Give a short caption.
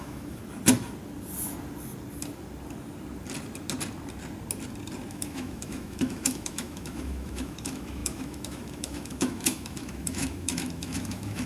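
A hand-built LEGO Technic sequential 3+R gearbox being worked by hand: the plastic gears and axles whir steadily as they are turned, with many sharp plastic clicks from the shift mechanism and its rotary catch.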